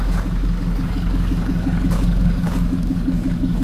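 Toyota Hilux's 2GD four-cylinder turbodiesel idling steadily through its side-exit exhaust, with an even pulsing note.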